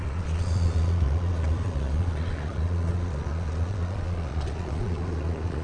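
Twin-turbocharged Ford Mustang 5.0-litre V8 idling steadily at a low, even pitch.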